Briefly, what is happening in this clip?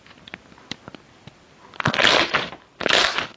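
Hand squeezing and pressing a glossy slime, making bursts of crackling and popping as air pockets in the slime burst.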